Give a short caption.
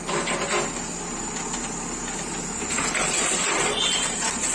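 JCB 3CX backhoe loader's diesel engine running steadily as its backhoe bucket knocks down an old mud-brick wall.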